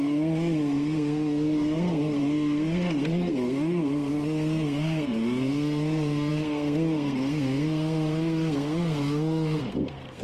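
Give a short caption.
Enduro dirt bike engine running and revving up and down as it is ridden off-road.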